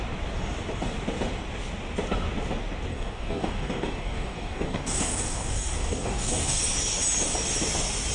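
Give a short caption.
Freight train rolling through, its wheels clicking over the rail joints, with high-pitched wheel squeal coming and going several times.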